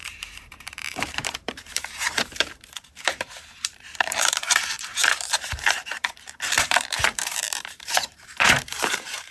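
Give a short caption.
Paper and packaging handling: an instruction leaflet and a pack of AA batteries rustling and crinkling in irregular bursts.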